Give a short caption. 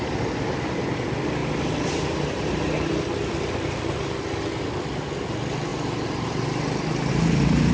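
City road traffic heard from a moving vehicle.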